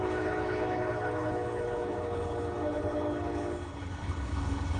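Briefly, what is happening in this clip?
CSX diesel freight locomotive's air horn blowing a series of blasts: a medium one, a short one, three long ones.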